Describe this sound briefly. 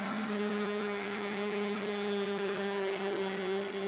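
DeWalt 5-inch random orbital sander running steadily with a hum and hiss as it sands the edge of a walnut board.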